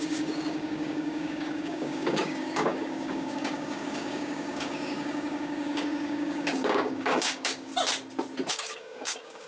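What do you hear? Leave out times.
A steady motor hum runs while wooden parts are knocked and handled.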